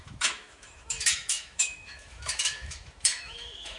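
Steel tube round pen panels being linked: a series of sharp metallic clanks and chain rattles, about eight in all, as the connecting chain and pin are worked at the panel joint.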